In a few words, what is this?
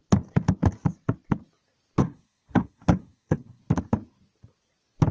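knocking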